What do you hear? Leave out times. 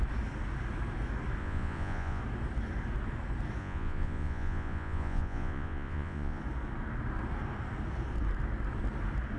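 Steady road noise of a Quest velomobile ridden on a wet road, heard from inside its shell and hood: a low rumble of the tyres carried through the body with a hiss of water and wind, and other traffic mixed in.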